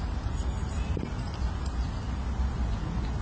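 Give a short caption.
Steady low outdoor rumble with a few faint, short bird chirps.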